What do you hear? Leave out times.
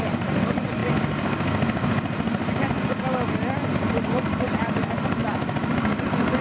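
Airbus AS350 AStar single-engine turbine helicopter running on the ground before lift-off, main and tail rotors turning. The sound is steady.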